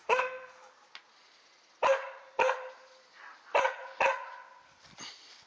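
A dog barking: five sharp barks, one alone and then two quick pairs.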